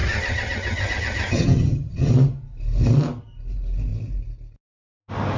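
A car engine cranked by its starter with a fast, even whirring, catching about one and a half seconds in and revved twice before dying away. After a short silent gap, outdoor background noise begins near the end.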